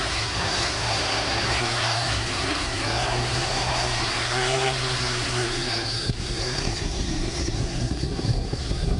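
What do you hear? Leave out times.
Multirotor camera drone's electric motors and propellers whining steadily, heard up close from the camera it carries.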